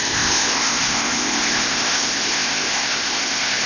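A tall water jet gushing up from a toilet trailer's water supply and raining back down onto the street: a steady, loud rush of falling spray.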